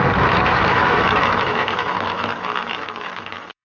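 Hissy, fading tail of the closing sting of a logo outro, dying away steadily and cut off to silence near the end.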